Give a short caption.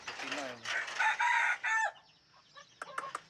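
Red junglefowl and brugo roosters clucking and calling in short bursts.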